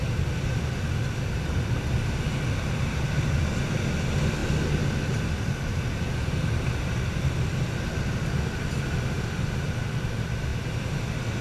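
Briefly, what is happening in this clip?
Steady low rush of airflow around the canopy of a glider in gliding flight, with no engine.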